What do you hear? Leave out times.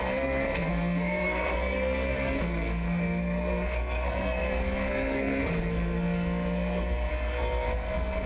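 Porsche 911 GT3 Cup car's flat-six engine heard from inside the cockpit at racing speed.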